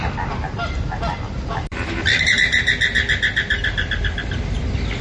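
A flock of flamingos calling. Softer chatter gives way, about two seconds in, to a loud run of rapid repeated high calls lasting about two seconds, followed by lower repeated calls near the end.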